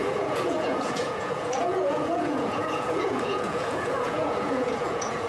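Indistinct background voices chattering, with no clear words, and a few faint clicks.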